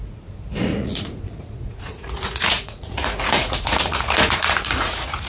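A chocolate bar's wrapper being torn open and crinkled by hand: a soft rustle about half a second in, then a dense run of crackling for a few seconds before it dies away near the end.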